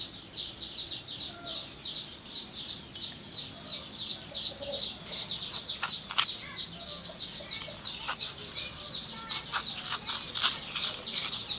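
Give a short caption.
Metal spoon scraping soft young coconut meat from the shell, with scattered sharp clicks as it knocks against the shell and the glass. Behind it, a steady, fast-pulsing high chirring runs throughout.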